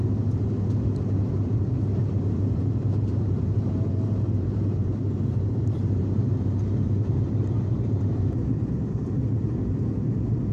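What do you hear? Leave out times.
Cabin drone of an ATR72-200's twin turboprop engines and propellers in flight.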